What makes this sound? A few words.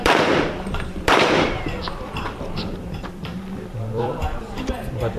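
pistol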